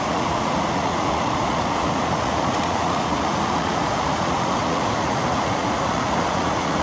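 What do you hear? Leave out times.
Whitewater of a mountain creek rushing over granite slabs in cascades, a steady, unbroken rush of water.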